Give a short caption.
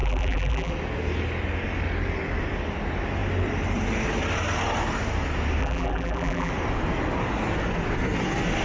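Road traffic on a city street: cars passing on the road alongside, rising and fading in several swells.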